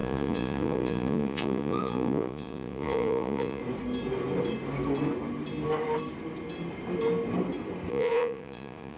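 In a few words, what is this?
crossing bell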